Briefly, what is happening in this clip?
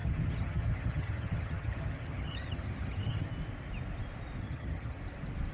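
Open-air ambience: a steady low rumble of wind on the microphone.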